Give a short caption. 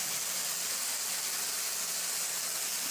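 Water running steadily from a newly fitted bath mixer into a bathtub, a continuous hiss. It is turned on to test the new mixer and drain pipework for leaks.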